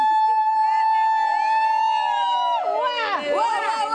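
A woman's high celebratory cry held on one steady note for about two and a half seconds, with other women's voices calling and gliding beneath it. A burst of several voices calling out follows near the end.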